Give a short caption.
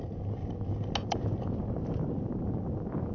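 Wind buffeting the microphone of a bike-mounted camera as a mountain bike rides fast down a dirt trail, with tyre and frame noise over bumps.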